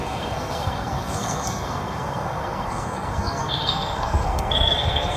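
Outdoor background ambience: a steady low rumble of noise with soft low knocks, and small birds chirping a few times. The clearest chirp is a short high note about four and a half seconds in.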